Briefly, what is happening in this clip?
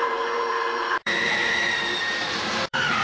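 Eerie film-soundtrack tones: shrill, sustained and wavering.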